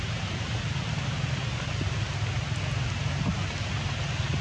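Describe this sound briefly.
Steady rain falling, with a few faint drips and taps standing out.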